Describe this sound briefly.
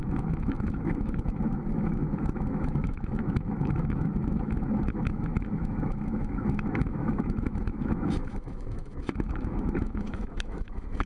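Surly Moonlander fat-bike ridden over snow: a loud, steady rumble of the wide tyres rolling and the bike rattling, with many small clicks throughout.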